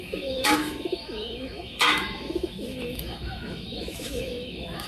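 Doves cooing over and over in the background. Two sharp metallic clanks, under a second in and about two seconds in, the second much the louder and ringing briefly: the stainless steel bowls being knocked as fish are handled and put in.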